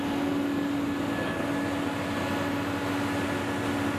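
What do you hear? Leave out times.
Terex RT665 rough-terrain crane running steadily, its engine and hydraulics making a continuous drone.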